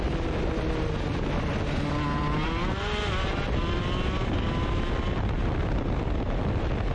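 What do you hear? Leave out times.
Shifter go-kart's two-stroke engine at full throttle, its pitch climbing steeply and dropping back again and again as the kart accelerates and is shifted through its gears, over a steady rush of wind noise.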